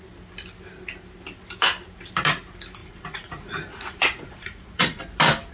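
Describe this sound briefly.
Eating sounds: irregular chewing clicks and mouth smacks.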